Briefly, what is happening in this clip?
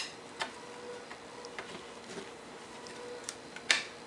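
Scattered small clicks and taps of small screws and a screwdriver on an Akai MPK Mini keyboard's plastic case and circuit board as the screws are taken out.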